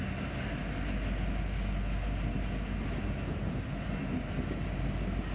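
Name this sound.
freight train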